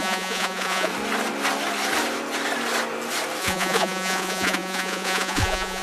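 Fornnax SR-150 dual-shaft tyre shredder cutting a whole tyre into strips: a steady grinding, tearing noise from the rotating cutter discs chewing the rubber, with a low hum underneath that steps in pitch every second or so. A heavier low rumble comes in near the end.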